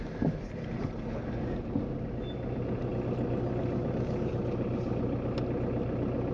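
Steady low hum of a car's engine and road noise heard from inside the cabin while driving slowly.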